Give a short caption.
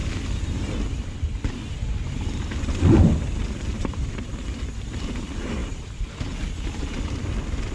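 Trek Remedy mountain bike ridden down a wet trail, heard close up.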